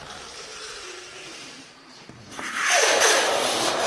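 Simple electric train, a battery with neodymium magnets, scraping and rattling along its coiled bare-wire track. The noise dies down to a quiet patch, then turns loud again a little over halfway through.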